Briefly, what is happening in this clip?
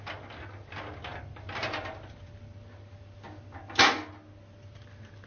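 Shutter slats of a Panasonic FV-40AFU industrial exhaust fan being lifted and let go by hand, clattering lightly several times.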